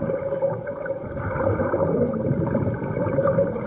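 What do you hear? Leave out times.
Underwater sound of a scuba diver breathing through a regulator.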